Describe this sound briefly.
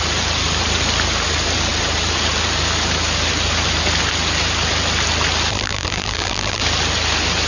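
Water from a small spring-fed waterfall splashing steadily down mossy, fern-covered rock, an even, unbroken rush of falling water.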